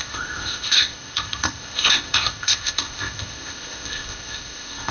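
A handful of faint, irregular metallic clicks as small loose bearing balls are picked out of a greasy bicycle bottom bracket cup with a magnetic pick-up tool, the sharpest about a second in.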